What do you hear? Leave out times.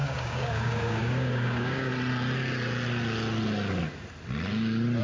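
Off-road 4x4 engine revving as it pushes through swamp reeds.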